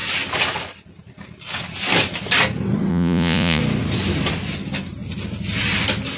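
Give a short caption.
Fabric rustling as lace and brocade pieces are handled and shifted on a table, with scattered short taps and knocks.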